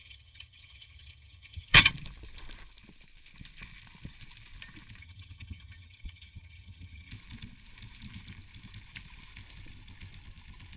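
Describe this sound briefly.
Underwater, a steady crackling hiss with a few faint clicks.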